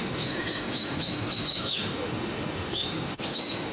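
A small bird calling faintly: a quick run of about seven short, arched chirps, then two or three more about three seconds in.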